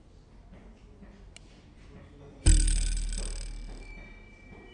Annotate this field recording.
20.11.2008 12:20 kleine teezange mit erstaunlichem bass im nahfeld /, little tea nipper, great bass in nearfild listening